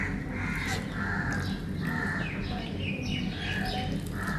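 Crows cawing, a run of short harsh caws about one every second or less. Under them runs a faint steady hum.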